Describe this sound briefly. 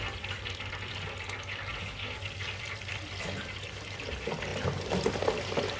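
Prawns deep-frying in a commercial fryer: the oil bubbles and sizzles steadily over a low hum.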